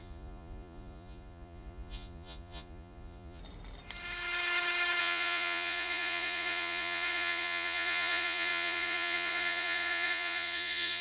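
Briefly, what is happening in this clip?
Hand wire brush scrubbing rust off an old iron axe head in rapid, even back-and-forth strokes.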